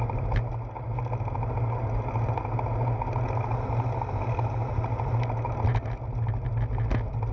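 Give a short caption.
Steady rumble and hiss of a bicycle riding on wet pavement, heard through a handlebar-mounted action camera: wind on the camera plus tyre and road vibration, with scattered clicks and knocks.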